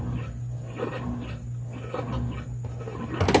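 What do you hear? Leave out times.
Consul 13 kg top-load washing machine agitating a full load.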